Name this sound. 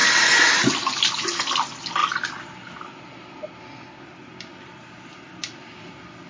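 water tap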